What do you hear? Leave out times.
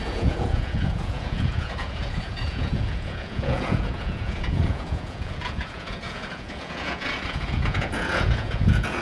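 Covered hopper cars of a freight train rolling past, their wheels thumping and clicking over the rail joints at irregular intervals over a steady low rumble.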